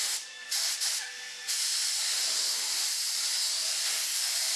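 Compressed-air spray gun hissing as it lays a light first coat of Partall PVA release film onto a waxed plug: a few short bursts in the first second and a half, then a steady hiss.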